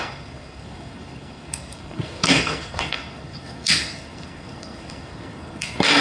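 A disposable lighter struck three times, about 2, 3.7 and 5.7 seconds in, each a sharp click that fades quickly, the last the loudest, while it is held to the string art's thread end to singe it.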